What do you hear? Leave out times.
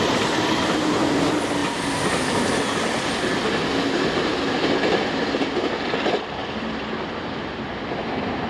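JR Kyushu 813 series electric train running close past, with the steady noise of wheels on rail.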